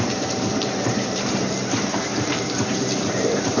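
Water sprayed from a hose onto a car's windshield and hood, hissing and pattering steadily to fake rain. A faint steady hum runs underneath.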